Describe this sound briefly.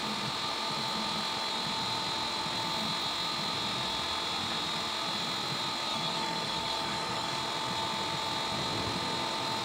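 Lavor electric pressure washer running steadily, a constant high whine from its motor and pump while the water jet sprays.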